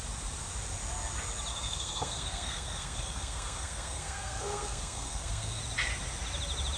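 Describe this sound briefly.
Rural ambience.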